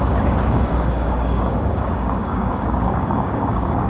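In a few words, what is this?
traffic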